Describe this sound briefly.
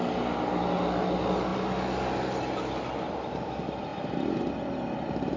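A motor engine running steadily over background noise.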